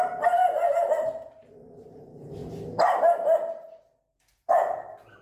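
Small mother dog barking at a high pitch, aggressively. A long drawn-out bark comes first, then two shorter bursts about two and a half and four and a half seconds in.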